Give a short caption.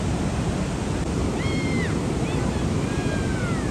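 A loud, steady rushing noise runs throughout.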